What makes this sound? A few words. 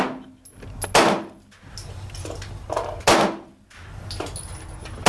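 pistol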